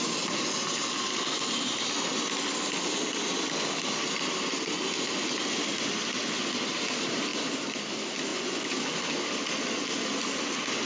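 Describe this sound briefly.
Model freight train running past on layout track, headed by a BR 44 model steam locomotive and pushed by a BR 85 model.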